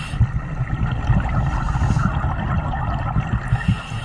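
Underwater noise heard through a camera housing: scuba divers' exhaled bubbles and moving water, a muffled, steady crackling rush.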